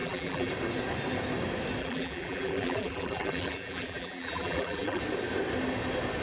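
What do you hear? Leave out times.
Freight train of coal cars rolling past with a steady loud rumble of wheels on rail. High-pitched wheel squeal comes and goes, strongest through the later part.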